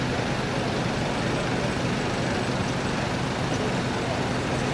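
Steady low hum of a coach's engine idling, with a faint high whine above it.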